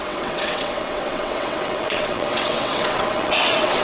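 Paper packet of dried ginger rustling as a measuring spoon scoops from it, with a few short, scattered rustles and taps over a steady faint hum.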